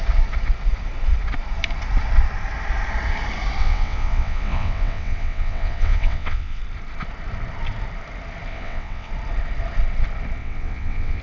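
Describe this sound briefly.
Wind buffeting the microphone of a helmet-mounted GoPro on a moving bicycle: a steady, fluctuating low rumble, with a few sharp knocks from the bike over the road.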